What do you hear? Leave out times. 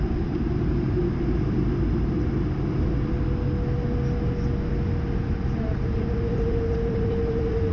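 Cabin noise of an Airbus A220-100 taxiing: a steady low rumble with the whine of its Pratt & Whitney PW1500G geared turbofans.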